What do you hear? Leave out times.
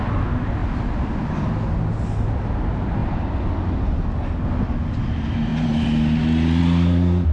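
Street traffic: a steady low rumble and hiss of motor vehicles.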